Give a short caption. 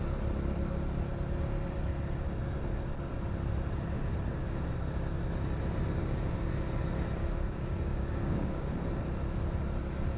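Motorcycle engine running at a steady cruise while riding, under a heavy low rumble of wind on the microphone.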